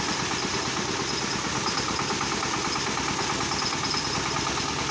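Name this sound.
thresher engine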